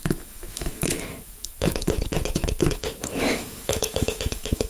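Long fingernails tapping on a hardcover book's cover. The quick clicks grow into a dense, fast run about one and a half seconds in.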